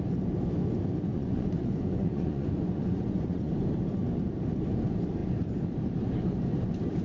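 Steady low rumble of a jet airliner's engines heard from inside the cabin as the plane taxis on the ground, even in level with no surge of take-off power.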